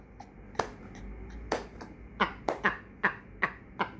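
A woman laughing in short, sharp bursts, about seven of them at uneven spacing, most coming in the second half.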